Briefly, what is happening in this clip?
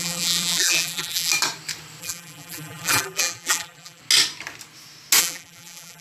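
A metal spoon scraping and clinking against a thin metal wok while sliced white onions are stirred as they sauté, in about ten sharp, irregular knocks, with a faint sizzle between them. A steady low hum runs underneath.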